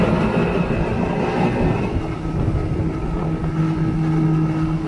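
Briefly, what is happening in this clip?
Mercury 90 outboard motor running under way.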